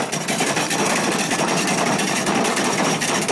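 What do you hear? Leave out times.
Excavator drum cutter's rotating pick-studded head grinding into hard rock: a loud, steady rasping with rapid crackling of the picks chipping the rock.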